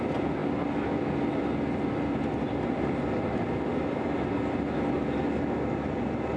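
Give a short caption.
Airbus A320-200 cabin noise in the climb after takeoff: the steady roar of the jet engines and rushing air heard from a seat over the wing.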